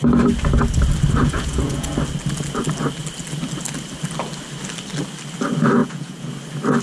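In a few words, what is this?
footsteps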